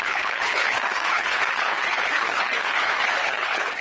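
Steady applause of many clapping hands that cuts off abruptly near the end.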